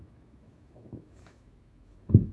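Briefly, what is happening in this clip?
A cat moving about and landing on soft furnishings.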